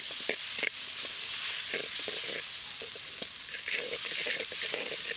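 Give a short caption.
Onions, tomatoes, dried red chillies, curry leaves and crushed ginger-garlic sizzling in oil in a wide black pot, stirred with a brass ladle that scrapes the pot in repeated strokes.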